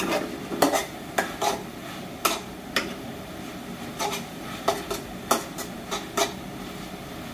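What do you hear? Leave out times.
A spatula stirring and scraping leafy greens frying in a pan.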